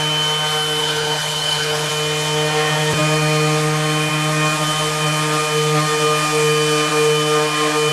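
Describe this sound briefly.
Bosch GEX 18V-125 cordless random orbital sander running steadily while sanding a wooden board: a steady motor hum with the hiss of the sanding disc on the wood.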